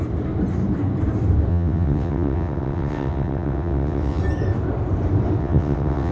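MTR M-Train, a Metro Cammell electric multiple unit, running along the track, heard from inside the carriage: a steady, even rumble of wheels and running gear.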